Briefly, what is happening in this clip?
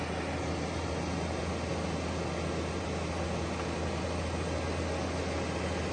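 Diesel engine of a CAT PM-102 asphalt cold planer running steadily, a loud even hum with no change in speed.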